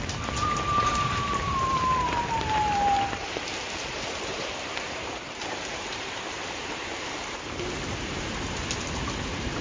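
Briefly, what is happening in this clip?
Steady rain falling on wet ground and puddles: a dense, even hiss of drops with fine ticks of individual raindrops.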